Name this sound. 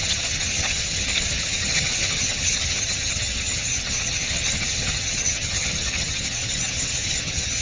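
bats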